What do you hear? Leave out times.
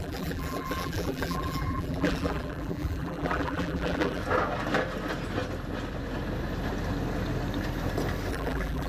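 Heavy construction machine's diesel engine running.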